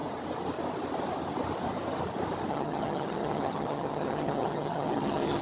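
A mountain creek rushing steadily, slowly growing a little louder, with a short light click near the end.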